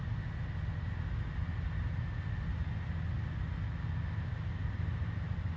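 Steady low rumble of a Kiha 283 series diesel express train's engines, with a faint steady high tone above it.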